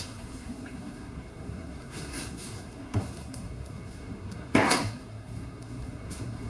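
Kitchenware being handled: a light knock about two and a half seconds in, then a loud clank of dishes or pots about four and a half seconds in, over a steady low hum.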